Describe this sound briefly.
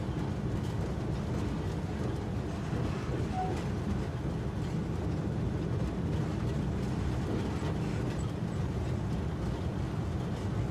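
Steady rumble of a 401Da diesel locomotive's engine and wheels on the track, heard from inside the cab.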